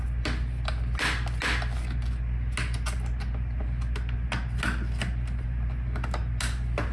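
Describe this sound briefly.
Scattered sharp clicks and taps of a precision screwdriver loosening the bottom-case screws of a laptop, its tip and the small screws knocking on the hard case, over a steady low hum.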